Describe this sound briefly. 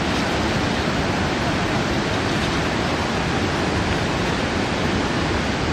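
Steady rushing of river water, an even wash of noise that stays at the same level throughout.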